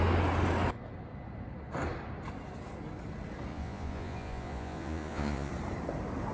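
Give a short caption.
Train running: a steady rumbling noise with a low hum that swells louder.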